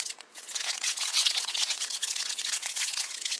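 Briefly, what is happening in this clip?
Wrapper of a Panini Prizm NBA trading-card pack crinkling as it is handled and opened by hand.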